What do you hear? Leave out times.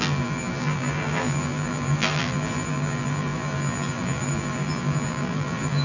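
Steady roaring hum of a glassworks furnace's burner and blower running.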